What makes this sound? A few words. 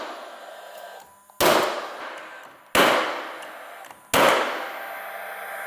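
nail gun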